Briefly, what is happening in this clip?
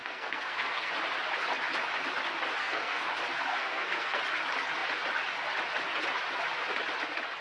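Shallow rocky creek running with a steady burble of water.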